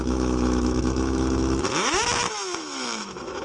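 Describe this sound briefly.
Motorcycle engine running at a steady speed.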